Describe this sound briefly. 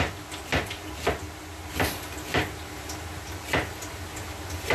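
Kitchen knife chopping vegetables on a cutting board.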